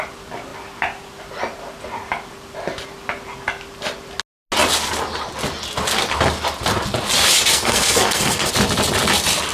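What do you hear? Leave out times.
Pregnant dog digging, tugging and dragging cushions and blankets in nesting before whelping: irregular scraping and rustling of fabric and padding with knocks and thumps.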